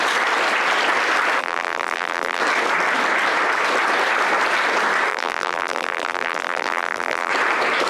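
An audience applauding at the end of a lecture: sustained, steady clapping from many people.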